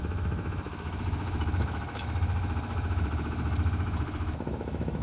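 Sailboat's inboard engine running steadily under way, a low even hum.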